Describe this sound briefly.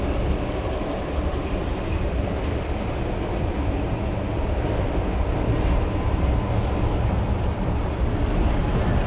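Steady low rumble and wash of water around a Hafema river rapids raft floating along its channel, heard from on board, with wind on the microphone.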